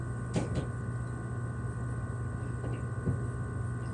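A steady low background hum, with a few faint, brief clicks: two just after half a second in and another a little past three seconds.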